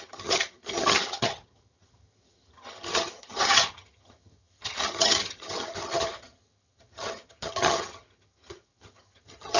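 Small metal bolts rattling inside a plastic bottle-bottom container as it is shaken by hand, in about seven separate bursts with short pauses between.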